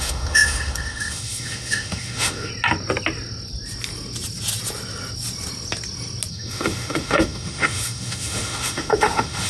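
Sharp metallic clicks and taps from a pry bar and hands working a motorcycle engine's stator cover loose from the crankcase, the loudest click about two seconds in. A steady high thin tone runs underneath.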